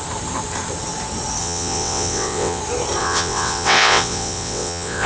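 Plastic control knobs pushed onto an amplifier's potentiometer shafts: a few faint clicks over near silence, the loudest a sharp knock about four seconds in.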